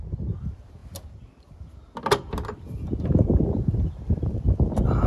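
Small metal clicks and rattling as a steel ring-type lynch pin is worked by hand into a pin hole in a Land Rover's rear bracket: a few sharp clicks in the first half, then steady rattling and scraping from about halfway.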